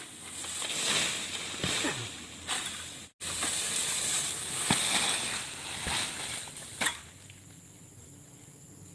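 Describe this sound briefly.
Long-pole harvesting sickle cutting at oil palm fronds: repeated rasping, crunching strokes and rustling of fronds.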